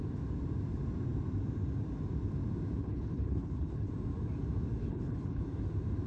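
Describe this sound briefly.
Steady low cabin rumble inside a Boeing 737 MAX 8 airliner, heard from a window seat, with its CFM LEAP-1B engines running.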